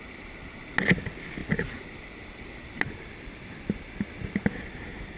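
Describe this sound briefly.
Scattered sharp clicks and knocks of handling over a quiet background.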